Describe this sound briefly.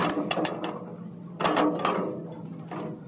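Stick welding on steel plate.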